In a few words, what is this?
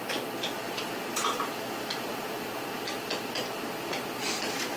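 stylus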